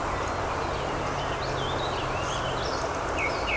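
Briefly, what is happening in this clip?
Stream water running steadily over a shallow riffle, with birds chirping briefly now and then.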